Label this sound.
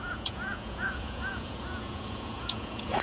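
golf shot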